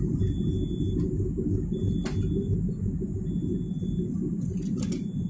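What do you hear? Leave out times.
Steady low rumble of a standing locomotive running.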